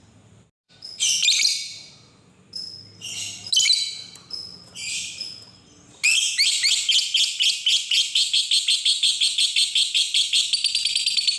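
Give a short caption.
Lovebird calling in short bursts of shrill chirps and chatter.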